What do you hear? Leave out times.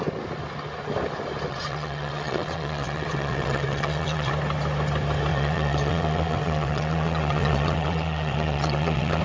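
Crawler bulldozer's diesel engine running steadily under load as it pushes soil, a strong low hum with scattered clanks from the tracks.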